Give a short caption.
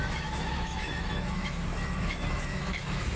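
Heavy vehicle's diesel engine running steadily and loudly.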